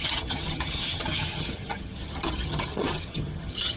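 Scattered sharp clicks and light knocks, about half a dozen, spread unevenly over a few seconds.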